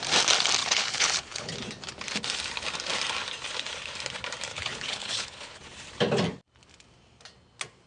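Sheet of newspaper being crumpled and crinkled by hand and stuffed under a charcoal chimney starter, for about six and a half seconds. It cuts off suddenly, followed by a few faint clicks from a long-neck lighter.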